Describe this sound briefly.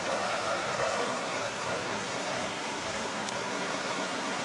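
Steady rushing roar of Koosah Falls, whitewater pouring over the drop.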